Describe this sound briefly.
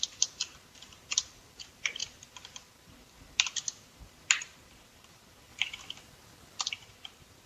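Computer keyboard being typed on.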